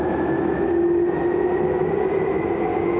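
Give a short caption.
Tokyu 8500-series electric train heard from inside a passenger car.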